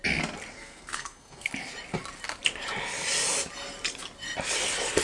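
Scattered light clicks and clinks of plates and cutlery during a meal, with a few soft rustling noises in between.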